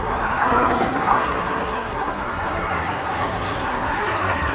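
Steady city street traffic noise, briefly louder about a second in.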